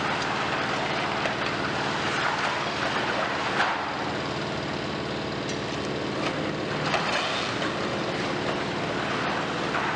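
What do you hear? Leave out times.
Diesel engines of a long-reach demolition excavator and a small loader running steadily under load, with repeated crunching and clattering of masonry and rubble breaking and falling.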